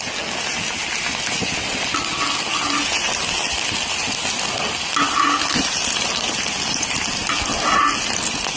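Bacon sizzling steadily on a hot steel plow-disc cooker (a discada). A metal spatula scrapes and taps on the disc now and then as the strips are turned, most sharply a little before five and a half seconds in.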